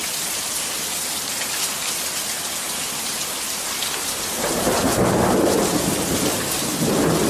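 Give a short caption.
Heavy, steady rain with thunder.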